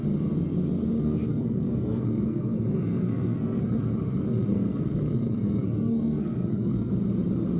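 Muffled, bass-heavy audience recording of a hardcore punk band playing live, the distorted guitar, bass and drums blurred into a dense low rumble with a voice buried in it.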